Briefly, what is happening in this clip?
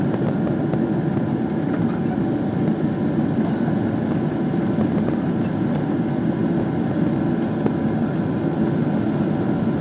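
Steady engine and airflow noise inside the cabin of a Boeing 777-200 climbing out after take-off.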